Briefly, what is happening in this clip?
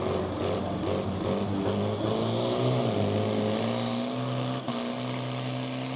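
Diesel farm tractor engine under full load pulling a sled.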